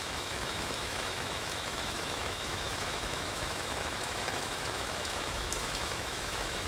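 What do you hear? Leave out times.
Steady rain falling on a wet street and pattering on an umbrella overhead, with a few sharper drip ticks now and then.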